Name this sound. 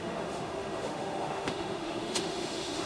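wok and ladle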